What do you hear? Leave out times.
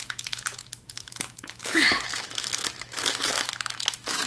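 Plastic sweet packet crinkling and crackling as it is handled and pulled open.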